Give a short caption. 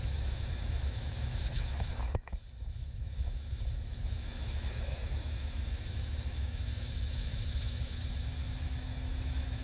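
Honda CB400 Super Four inline-four engine running at a steady pitch under way, with heavy wind rumble on the microphone.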